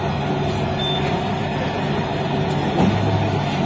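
Steady running noise inside a moving tram carriage, with a low hum underneath.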